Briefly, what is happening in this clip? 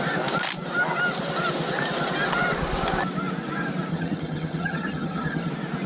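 A flock of snow geese calling, many high honks overlapping.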